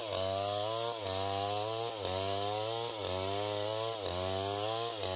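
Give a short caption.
Stihl MS070 chainsaw's big single-cylinder two-stroke engine running hard while ripping a log lengthwise into boards.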